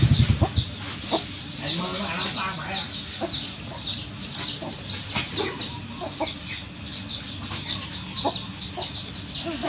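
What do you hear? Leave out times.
Chickens in the background.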